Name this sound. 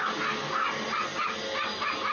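dog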